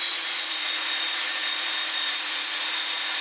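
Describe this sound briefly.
Evolution Rage 5-S table saw running while a length of softwood is ripped along its fence.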